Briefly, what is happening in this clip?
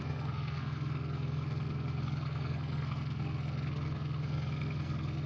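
Sightseeing boat's engine running steadily: a constant low drone that holds the same pitch and level throughout.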